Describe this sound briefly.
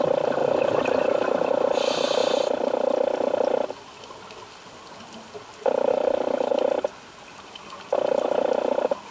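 A scuba diver's breathing through a regulator underwater.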